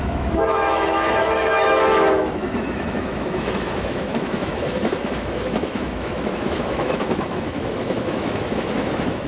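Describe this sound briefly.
Norfolk Southern intermodal freight train passing close by.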